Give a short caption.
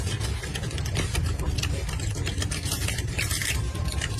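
A young monkey chewing and tearing crisp lettuce leaves.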